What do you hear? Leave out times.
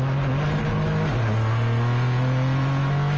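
Opel Corsa Rally4's turbocharged 1.2-litre three-cylinder engine at full throttle, heard inside the cabin. It revs hard, its pitch climbing and dropping back several times.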